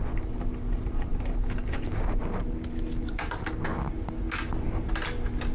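Scattered light clicks and taps of small metal parts being handled as the heatsink is unscrewed and lifted off a MacBook Pro logic board, over a faint steady hum.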